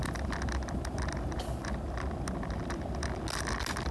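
A scooter without suspension rolling over pavement: a steady low rumble with quick rattling clicks.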